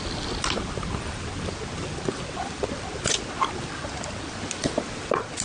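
Scattered sharp clicks and light knocks of a speaker driver and its wires being handled and set down in a pine box. They come singly at first, then as a quick run of louder clicks near the end.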